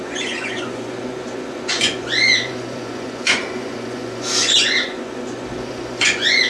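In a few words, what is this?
songbird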